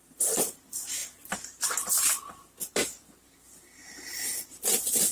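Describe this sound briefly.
A chef's knife slicing through a red onion and knocking on a wooden cutting board: about five separate, sharp taps with pauses between them.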